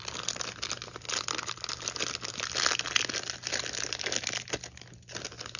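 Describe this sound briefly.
Thin clear plastic bag crinkling and rustling as hands pull and work it open.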